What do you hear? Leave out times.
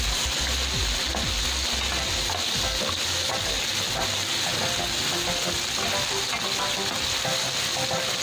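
Diced potatoes and carrots sizzling in hot olive oil in a frying pan while a wooden spatula stirs them, scraping and clicking against the pan.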